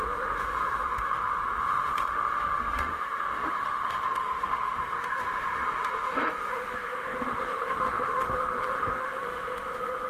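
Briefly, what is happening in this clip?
HammerHead electric pool vacuum's motor running steadily underwater as it sucks leaves and debris off the pool floor: a muffled hum with several steady tones and occasional clicks.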